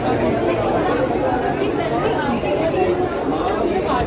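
Chatter of a crowd: many people talking at once, with overlapping voices and no single speaker standing out.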